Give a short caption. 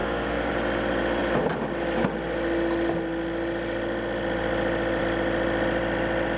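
Kubota four-cylinder diesel engine of a 2008 Bobcat S300 skid steer running steadily.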